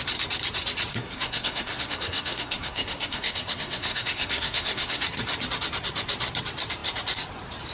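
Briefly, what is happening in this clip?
Fine sandpaper rubbing back and forth in quick, even strokes on the carbon brushes of an electric trolling motor, shaping the brush ends to the curve of the rotor.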